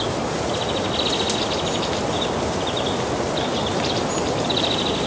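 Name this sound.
animal calls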